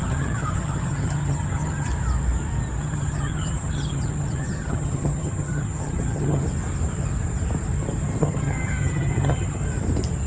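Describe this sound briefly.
Evening outdoor ambience: birds giving short, repeated chirping calls over a steady high-pitched insect drone, with a low rumble underneath.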